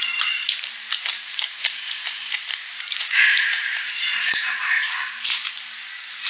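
Close-miked chewing of crunchy chocolate pillow cookies: a steady run of small crackles and wet mouth clicks, with a sharper click about four and a half seconds in as the next pillow goes to the mouth on a metal spoon.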